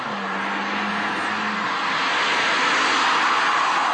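BMW Z4 sDrive35i driving by, its twin-turbo three-litre straight-six holding a steady note for the first couple of seconds. Road and wind noise grow steadily louder as the car approaches.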